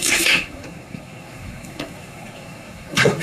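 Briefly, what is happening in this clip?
Knife cutting through celery stalks onto a wooden cutting board.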